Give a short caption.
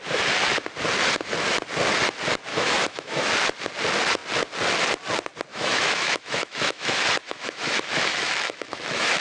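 Fireworks display going off in a dense, continuous barrage.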